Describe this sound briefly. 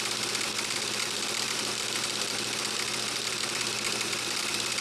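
Film projector running steadily: a continuous mechanical whir and fast clatter over a low hum.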